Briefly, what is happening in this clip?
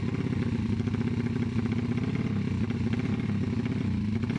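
Modified drag-race motorcycle engine running close by with a steady, fast firing beat.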